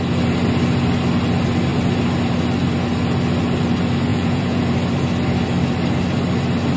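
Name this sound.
background noise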